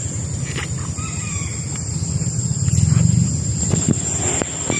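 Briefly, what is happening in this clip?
Insects droning with a steady high-pitched whine, with scattered short bird calls.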